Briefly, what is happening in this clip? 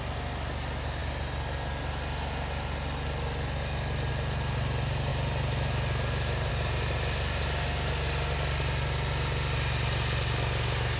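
Toro Z Master zero-turn mower's engine idling steadily, with a thin steady high whine over it.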